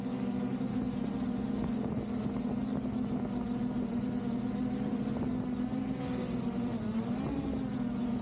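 Quadcopter drone's propellers humming steadily at close range, with a brief rise and fall in pitch about six and a half seconds in.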